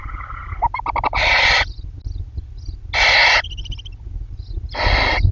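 Barn owl chicks begging at the nest with three loud rasping hisses, each about half a second long and spaced about a second and a half to two seconds apart. Softer, higher chittering calls come in between, while an adult feeds them.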